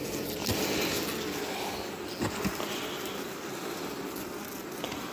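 Honeybees humming steadily around an open hive while a honey frame is lifted out, with a sharp click about a second in and a couple of light knocks a little later from the frame being handled.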